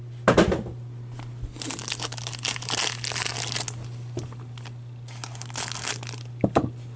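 Silver foil wrapper of a thick 2012-13 Limited hockey card pack crinkling in bursts as gloved hands handle it, then cut open with scissors near the end, with a few sharp clicks.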